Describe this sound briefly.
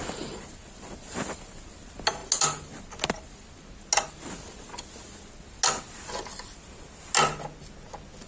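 Small steel bars clinking and knocking on a steel worktable as they are set down and shifted by hand, laid out for a mosaic damascus billet.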